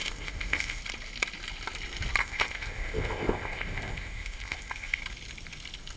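Underwater ambience heard from a submerged GoPro camera: a dull low water rumble with scattered sharp clicks and crackles, and a short gurgle of bubbles about three seconds in.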